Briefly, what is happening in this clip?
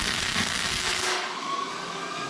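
MIG welder tack-welding steel plates: four bursts of crackling arc.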